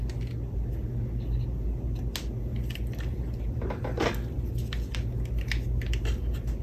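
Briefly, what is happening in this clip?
Small cordless electric screwdriver running: a short burst.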